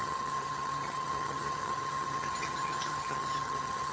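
A steady high-pitched whine over low room noise, with a few faint soft ticks in the second half.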